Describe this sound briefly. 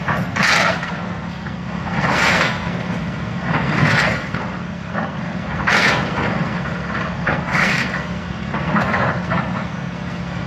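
Tracked hydraulic excavator's diesel engine running steadily as the machine demolishes a building.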